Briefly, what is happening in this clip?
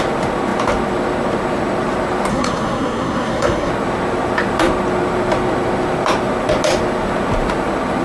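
Plastic hinge cover and power-button panel of a Dell Latitude D620 laptop being pressed down and snapped into place: about a dozen irregular sharp clicks.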